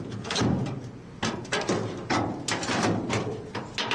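Rusty steel engine hatch lid from a 1973–79 VW Bus being set into its new opening, clanking and knocking against the freshly tacked-in steel flange in a string of about eight uneven metal knocks.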